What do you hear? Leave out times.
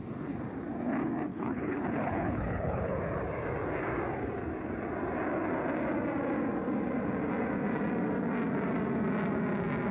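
Jet noise from a USAF F-35A's single Pratt & Whitney F135 afterburning turbofan flying overhead in a display.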